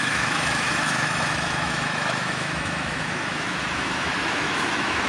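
Steady outdoor background hum of an engine, with an even hiss over it and no distinct events.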